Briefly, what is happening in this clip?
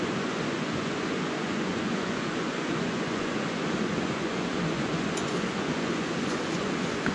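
Tent stakes being hammered into stony ground: a quick run of about a dozen sharp, evenly spaced blows.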